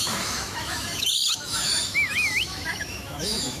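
A flock of lories and lorikeets chattering as they feed, with one loud, harsh screech about a second in, then short wavering whistled calls.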